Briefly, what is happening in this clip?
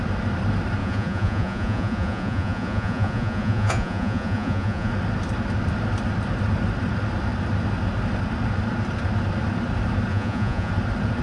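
Steady mechanical hum of a running kitchen appliance.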